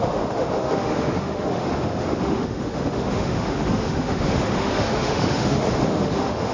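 Strong wind rushing over the microphone at speed on a land yacht, a loud steady buffeting rush, with a faint high whistle wavering in briefly around the middle.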